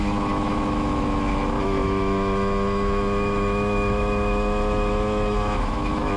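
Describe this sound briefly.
Tomos moped's small two-stroke engine with a Tecno Bullet exhaust, buzzing steadily under way.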